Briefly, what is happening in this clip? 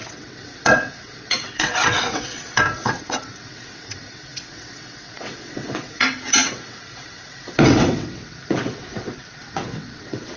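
Metal spoon clinking and knocking against a cooking pot and a glass bowl as boiled broccoli is spooned into cold water: scattered sharp clinks.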